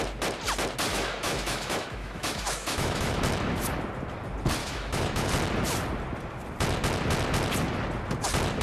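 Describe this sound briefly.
Automatic gunfire: a machine gun firing rapid shots in long bursts, with brief pauses between bursts.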